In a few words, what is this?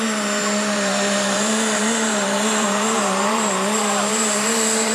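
diesel truck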